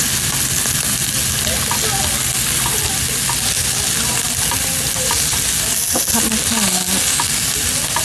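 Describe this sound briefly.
Food frying and sizzling in a pan, a steady hiss with scattered light clicks.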